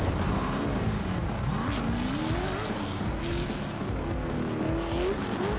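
Off-road race buggy's engine revving hard as the buggy slides through dirt, its pitch climbing and dropping several times and holding high near the end.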